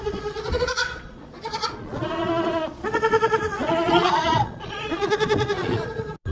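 A herd of goats bleating, many overlapping calls with a quavering pitch. Near the end, after a sudden cut, the calls give way to a low steady rumble with clinking bells.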